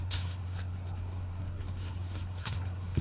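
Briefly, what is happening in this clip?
Scattered light rustles and small clicks of a trading card being handled and slid into a plastic sleeve, over a steady low electrical hum.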